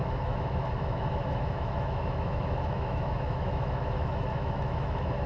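Semi truck's diesel engine running, heard from inside the cab as a steady low rumble.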